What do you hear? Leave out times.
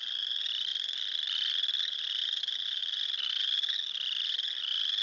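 A chorus of boreal chorus frogs (Pseudacris maculata), many calling at once.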